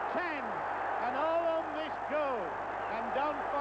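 Stadium crowd cheering a try at a rugby league match, a steady roar, with an excited male commentator's voice rising and falling over it.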